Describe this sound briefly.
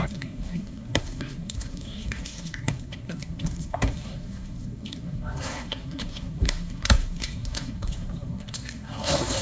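Close-miked eating of rice, curry and naan by hand: chewing and mouth sounds with frequent clinks of a spoon and fingers against bowls and plates, and a few louder knocks. A steady low hum runs underneath.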